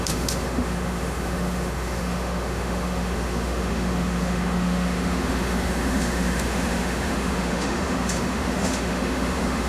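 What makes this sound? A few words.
excavator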